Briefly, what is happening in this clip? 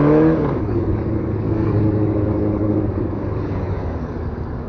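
Benelli TNT600S inline-four motorcycle engine.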